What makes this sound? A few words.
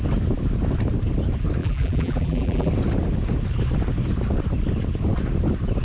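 wind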